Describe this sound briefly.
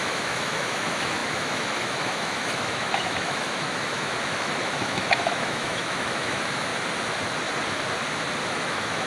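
Two young water buffalo butting heads, their horns knocking together in a few short clusters of sharp clacks. A steady rushing noise runs underneath throughout.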